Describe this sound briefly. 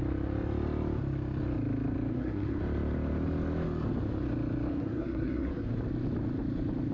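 Dirt bike engine running while ridden along a trail, heard from on the bike.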